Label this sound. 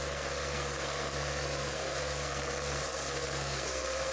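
diesel engine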